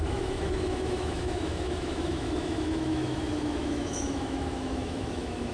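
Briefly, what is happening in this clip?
Inside a Meitetsu 5000 series electric train: the traction motors of its field-chopper-controlled running gear whine, the whine falling slowly in pitch as the train slows, over a steady rumble of wheels on rail.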